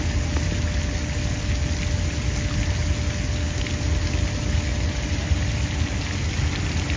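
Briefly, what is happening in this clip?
Pond spray fountain running, its water falling back onto the pond in a steady splashing patter.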